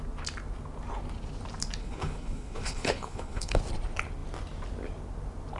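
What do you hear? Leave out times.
A person chewing and biting mouthfuls of Thai squid salad, heard close through a lapel microphone, with scattered short clicks of fork and spoon on the plate and a few louder knocks.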